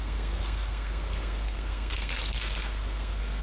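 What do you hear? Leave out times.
A snack wrapper being handled and worked open.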